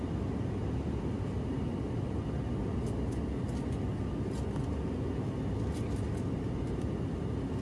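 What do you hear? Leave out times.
Steady cabin drone of a high-wing turboprop airliner in flight: engine and propeller noise with a constant low hum, heard from inside the passenger cabin by the window.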